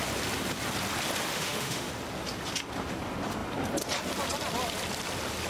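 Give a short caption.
Wind buffeting the microphone over water rushing and churning against the side of a sportfishing boat, with the boat's engine running steadily underneath.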